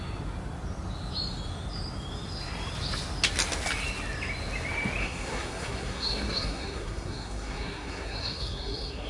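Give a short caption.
Outdoor background rumble with small birds chirping again and again throughout.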